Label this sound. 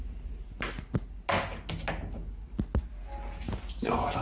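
knock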